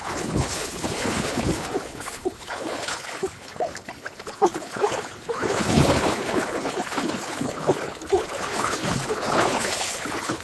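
Water splashing and sloshing in irregular bursts, with small gurgling plops throughout.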